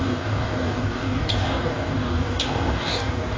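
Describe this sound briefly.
Metal spatula stirring chicken and tofu in oyster sauce in a wok as the sauce is thickened with cornstarch slurry.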